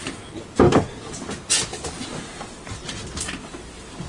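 A single sharp knock about half a second in, then two fainter knocks, over quiet room tone in a small cabin.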